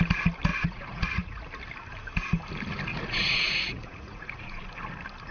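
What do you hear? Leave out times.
Scuba diver breathing underwater on an open-circuit regulator.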